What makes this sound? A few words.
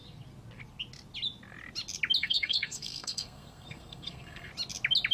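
nightingale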